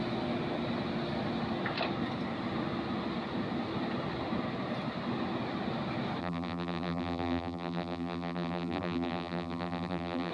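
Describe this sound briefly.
JCB 3DX backhoe loader's diesel engine running steadily under load while its backhoe arm digs and dumps soil.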